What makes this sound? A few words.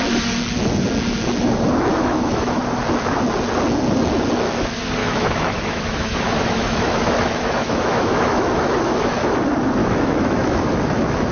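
drone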